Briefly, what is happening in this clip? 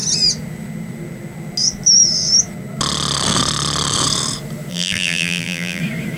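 A rat squeaking in short bouts of high, gliding chirps, over a steady low rumble.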